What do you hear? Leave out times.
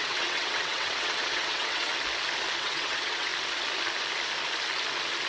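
Raw chicken pieces frying in hot ghee in an aluminium karahi.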